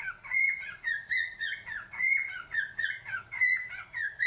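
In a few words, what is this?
cockatiel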